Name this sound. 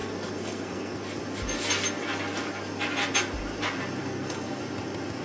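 parts handling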